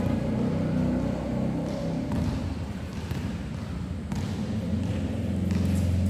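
Basketball bouncing on a hard court floor: a few separate thuds, with echo from the large hall, over a steady low rumble.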